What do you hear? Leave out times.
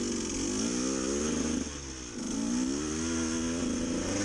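Dirt bike engine under way, revving up and down constantly as the throttle is worked.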